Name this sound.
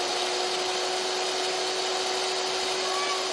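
electric drill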